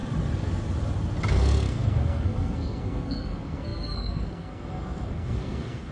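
City street traffic rumbling steadily, with a short loud hiss about a second in and a thin, high squeal a few seconds later.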